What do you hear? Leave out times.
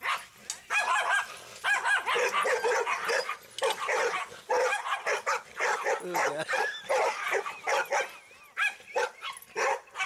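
Small dog barking and yapping fast and over and over, with only a few short breaks: agitated barking at bigger dogs.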